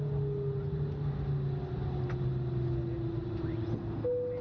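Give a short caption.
Airliner jet engines heard from inside the cabin while taxiing after landing.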